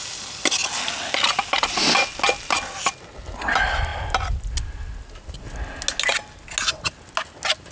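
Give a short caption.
Steak, mushrooms and cherry tomatoes sizzling in a frying pan over a wood-burning stove, with sharp clicks and scrapes of a utensil against the pan as the food is moved.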